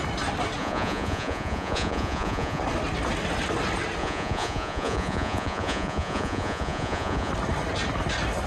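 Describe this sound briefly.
Passenger railcar rolling along the track, heard from aboard: a steady rumble with wheels clacking over rail joints and irregular knocks and rattles from the car.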